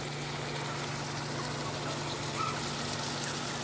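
Ground beef sizzling in a skillet, a steady hiss, over the steady low hum of a running microwave oven.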